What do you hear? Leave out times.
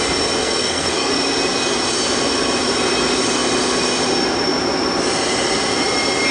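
CNC gun drill machine running: a steady, loud mechanical noise with a high, unbroken whine and, at times, fainter squealing tones that come and go.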